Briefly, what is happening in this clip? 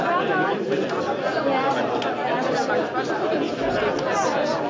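Indistinct chatter of several young people talking at once in a large room.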